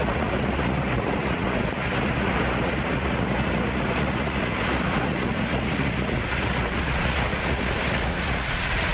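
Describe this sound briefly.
Steady wind noise buffeting the microphone over the road noise of a moving vehicle.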